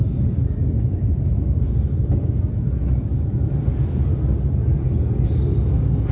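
Steady low rumble of the Mail Rail's small electric passenger train running through its underground tunnel.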